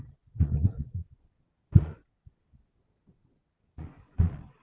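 A few short, soft, low thumps and rustles at irregular moments: near the start, about a second in, at two seconds and again around four seconds.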